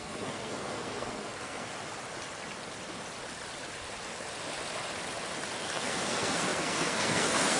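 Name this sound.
surf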